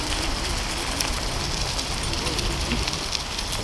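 Bicycle tyres rolling over fallen leaves and a dirt trail: a steady crackle of many small clicks, with wind rumble on the microphone.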